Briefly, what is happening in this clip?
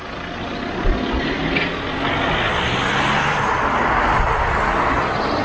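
Car on the move: a steady low rumble of engine and tyres.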